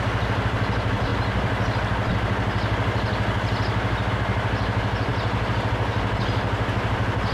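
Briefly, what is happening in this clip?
Car and motorcycle engines idling steadily in a queue of waiting traffic, with scattered faint high ticks over the low, even hum.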